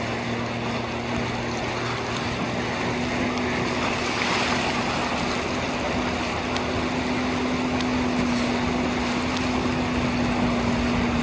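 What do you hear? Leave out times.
Jet ski engine running steadily at speed as it tows, over rushing water from its wake and wind buffeting the microphone.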